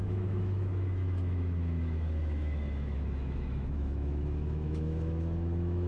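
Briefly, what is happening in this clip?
Nissan S13's turbocharged SR20DET four-cylinder engine heard from inside the cabin while driving, revs climbing and falling repeatedly.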